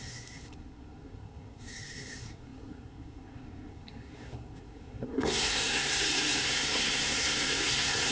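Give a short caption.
Straight razor scraping through lathered stubble in a series of short, faint rasps.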